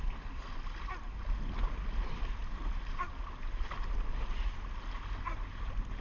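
Dragon boat crew paddling hard in unison: paddle blades splash into the water over and over in time with the strokes, over a steady low rumble of wind buffeting the camera microphone.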